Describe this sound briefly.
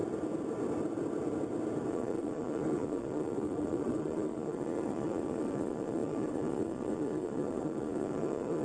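Homemade bucket foundry furnace running with a steady, loud rushing roar of its forced-air fire while aluminium melts in the crucible.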